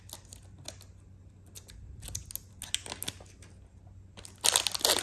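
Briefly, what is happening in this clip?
Cellophane shrink-wrap being picked at and torn off a plastic cassette case. Scattered crackles come first.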